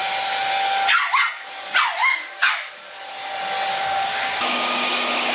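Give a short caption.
A hand-held hair dryer running with a steady whine while a small dog barks at it in short sharp bursts.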